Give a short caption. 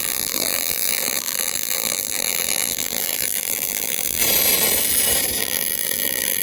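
MIG/MAG welding arc running steadily as a bead is laid: a continuous hiss.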